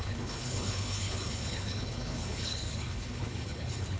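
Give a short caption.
Freight train passing close: the diesel locomotives run with a strong low rumble.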